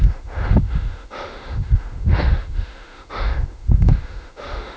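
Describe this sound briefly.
Hard, forceful breathing of a man swinging a kettlebell two-handed: quick sharp breaths in a steady rhythm that follows the pace of the swings, with the effort of a high-intensity interval.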